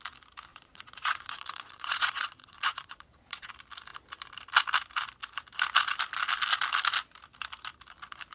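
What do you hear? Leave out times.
Original Rubik's-brand 3x3 cube being turned fast by hand in a solve: plastic layers clicking and clacking in bursts of quick turns with short pauses.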